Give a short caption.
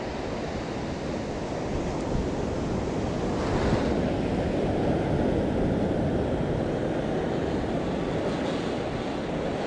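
Surf breaking and washing up a sand beach, with wind buffeting the microphone.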